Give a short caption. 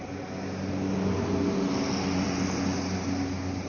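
A motor vehicle passing by.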